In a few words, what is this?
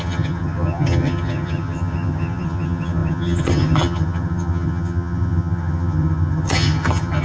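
tennis ball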